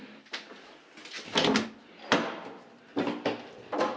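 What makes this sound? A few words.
knocking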